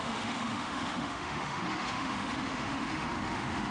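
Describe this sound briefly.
Many chicks peeping, a fast stream of high, falling chirps.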